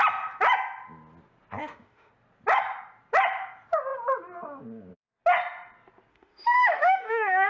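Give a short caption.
Wolfdogs barking again and again in short, sharp barks.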